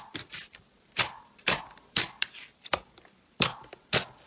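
Glossy pearl-clear slime being pressed and kneaded by hands, giving a quick, irregular series of sharp wet pops and clicks as trapped air is squeezed out.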